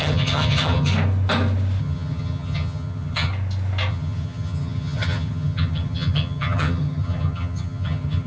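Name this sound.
bolts and nuts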